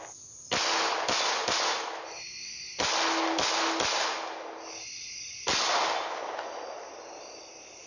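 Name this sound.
gunshot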